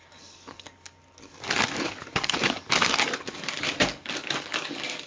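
Foil-lined plastic snack bags crinkling as they are handled, starting about one and a half seconds in and going on as a dense run of crackles.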